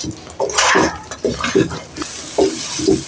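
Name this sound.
stirring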